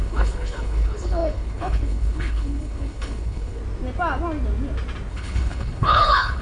Mont-Saint-Guibert, Belgique - Children playing
Children are playing with a trampoline in the garden. It's a saturday evening and all is quiet.
Mont-Saint-Guibert, Belgium, 21 May 2016